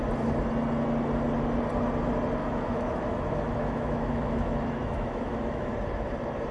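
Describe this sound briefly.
Audi R8's V10 engine heard from inside the cabin on track.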